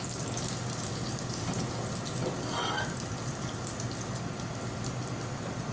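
Flour-coated fishcakes frying gently in shallow oil in a stainless steel pan: a soft, steady sizzle with faint crackling pops. A brief louder sound about two and a half seconds in.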